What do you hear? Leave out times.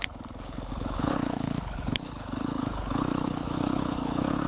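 Dirt bike engine idling steadily.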